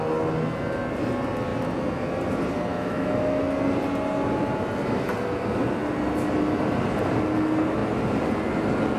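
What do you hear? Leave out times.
Keio 8000 series electric train running under its Hitachi GTO-VVVF inverter, heard from inside the car directly above the control unit: the inverter's magnetic whine and the traction motor tones climb slowly in pitch as the train gathers speed.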